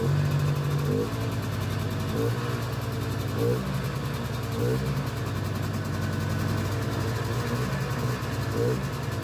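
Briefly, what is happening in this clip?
Yamaha Enticer 250 snowmobile's air-cooled single-cylinder two-stroke engine running steadily just after a pull start.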